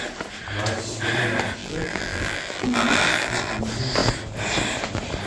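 Soft breathing and sniffing close to the phone's microphone, in slow swells, with faint voices in the background.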